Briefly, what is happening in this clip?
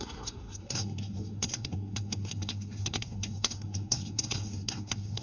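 Hands handling carved XPS foam pieces and thin wooden templates.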